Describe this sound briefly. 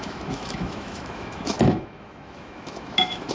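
A motorhome's metal rear roof ladder being slid up and stowed.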